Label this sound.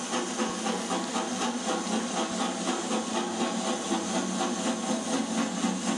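steam locomotive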